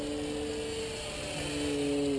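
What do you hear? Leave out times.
Electric motor and propeller of a Dynam Waco RC biplane humming steadily overhead, with the pitch wavering slightly as it flies.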